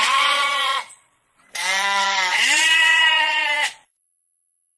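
Sheep bleating twice. A wavering call ends about half a second in, and a second long bleat, about two seconds long, starts about one and a half seconds in.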